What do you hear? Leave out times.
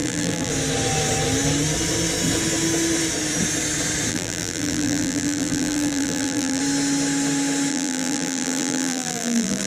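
Electric drill running steadily as it bores overhead into the Jeep's steel frame under heavy hand pressure.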